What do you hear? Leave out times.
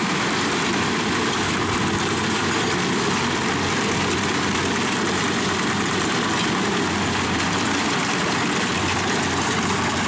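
Kubota DC-70 rice combine harvester running steadily while cutting: a constant diesel engine drone mixed with the clatter of its cutting and threshing machinery.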